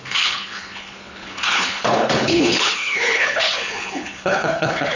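A loud, noisy burst lasting about a second, two seconds in, then laughter in quick regular pulses near the end.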